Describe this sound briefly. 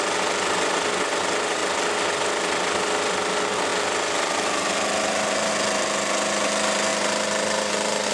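RR258 twin-cylinder model-aircraft engine with belt-drive reduction, turning a four-blade P-51-style scale propeller, being run up on a test stand.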